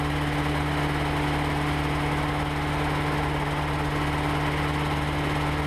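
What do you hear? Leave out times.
Rotorway 162F helicopter's flat-four piston engine and rotors running steadily at flight power with an unchanging hum, while it hovers low over the ground.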